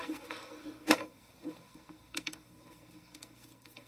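Hands handling a small plastic speaker housing: one sharp click about a second in, then a few faint ticks, over a faint steady low hum.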